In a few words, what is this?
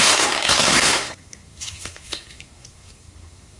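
plastic wrapping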